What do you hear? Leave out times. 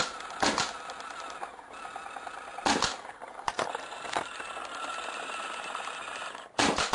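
2k2 Autococker paintball marker dry-fired on air with no paint: a few single shots and short clusters.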